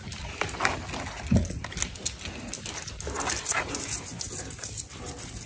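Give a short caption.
Puppies playing and chewing at boots and trouser legs.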